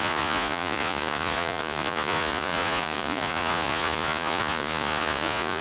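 Heavy rain pouring onto wet stone paving: a steady, dense hiss of falling rain.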